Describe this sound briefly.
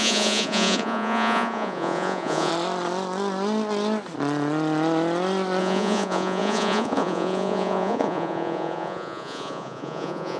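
All-wheel-drive Fiat 500 Abarth ice-racing prototype's engine being worked hard as the car slides through snow corners.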